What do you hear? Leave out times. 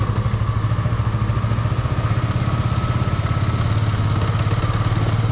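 Motorcycle engine running steadily as the bike cruises along a road, a constant low engine note that holds throughout.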